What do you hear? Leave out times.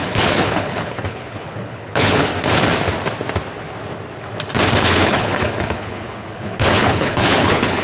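Daytime aerial fireworks shells bursting in close succession.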